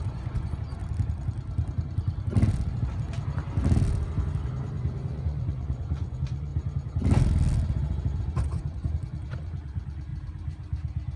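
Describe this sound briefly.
Honda Win motorcycle's single-cylinder engine running as it is ridden, with wind noise on the microphone.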